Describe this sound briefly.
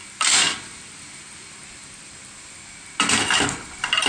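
Kitchen handling clatter around a frying pan on a gas stove.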